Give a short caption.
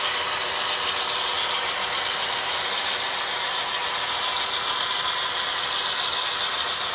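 HO scale model trains running on the track: a steady whirring and clatter of small metal wheels on rail and locomotive motors and gears.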